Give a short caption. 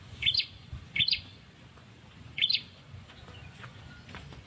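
Prenjak kepala merah calling.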